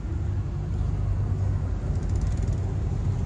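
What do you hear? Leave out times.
Road traffic.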